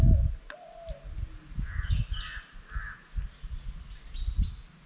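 Birds calling, with three harsh calls about half a second apart around the middle and two short high chirps near the end, over an intermittent low rumble of wind on the microphone.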